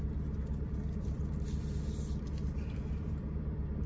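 Semi truck's diesel engine idling steadily, heard inside the cab. About two seconds in comes a brief rustle of the plastic sleeve being pulled off a GPS unit.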